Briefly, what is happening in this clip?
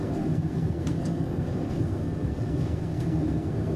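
Interior of a Roslagsbanan X10p electric train under way: steady low rumble of the wheels and running gear, with scattered clicks. A motor whine rises slowly in pitch as the train gathers speed.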